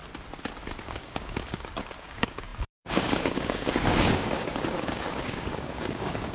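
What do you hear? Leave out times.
Raindrops ticking irregularly on a tarp overhead.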